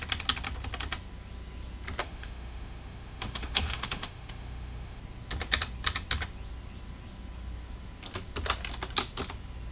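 Computer keyboard typing in several short bursts of keystrokes with pauses between them, as a formula is entered.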